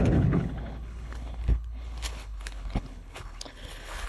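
A single thunk from the old truck's steel cab door as a hand pushes on it, ringing out over about half a second, then faint rustling and small knocks.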